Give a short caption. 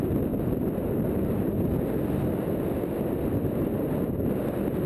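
Wind buffeting the microphone of a rider-worn camera on a galloping racehorse: a steady low rush with no break.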